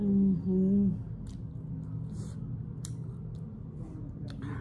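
Two short closed-mouth "mmm" hums of enjoyment in the first second, then chewing of flaky paratha roll with noodles: wet mouth smacks and a few sharp clicks.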